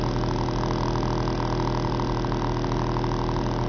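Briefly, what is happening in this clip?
An engine running steadily, a low even drone that holds its pitch throughout.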